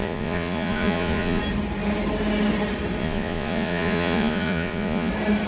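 Empty coal hopper cars of a departing freight train rolling past on the track, a steady rumble of wheels and cars with a constant low hum running through it.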